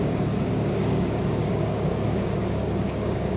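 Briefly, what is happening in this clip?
Key turning in a car door lock and the door opening and shutting with clicks and knocks.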